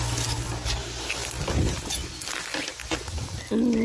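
Light footsteps and rustling on dry garden ground, with scattered soft clicks.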